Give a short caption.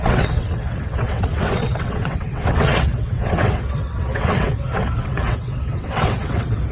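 Scattered knocks and scrapes over a steady low background noise.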